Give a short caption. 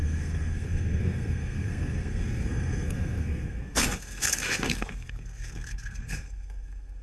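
Motorcycle engine running and picking up speed.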